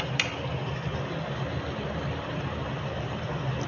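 Steady low rushing noise of okra masala cooking in a pan on a gas stove, with two light clicks of the spoon against the pan just after the start.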